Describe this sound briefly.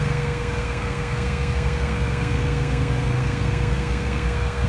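Steady low room hum with an even hiss and a faint steady tone, with no distinct sound events.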